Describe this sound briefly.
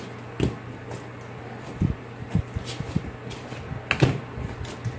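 Scattered soft taps and knocks as hands handle a lump of clay slime on a tabletop.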